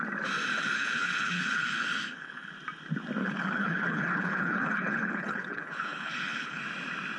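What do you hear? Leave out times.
Scuba regulator breathing heard underwater through a camera housing: hissing breaths and gurgling bursts of exhaled bubbles.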